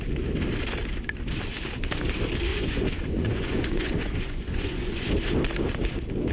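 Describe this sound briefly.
Wind buffeting an action camera's microphone during a ski run, with the hiss and scrape of skis on packed snow rising and falling with the turns.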